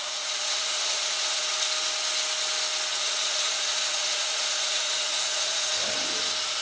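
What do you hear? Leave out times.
Angle grinder with a cut-off disc cutting through a ribbed steel bar: a steady motor whine that dips slightly in pitch at times as the disc bites, over a loud hissing grind of the disc on the metal.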